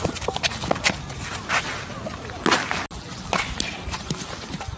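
Sharp smacks from baseball infield practice, a ball struck and caught. The loudest comes a little past halfway, with lighter ticks and shuffling footsteps on the dirt infield between them.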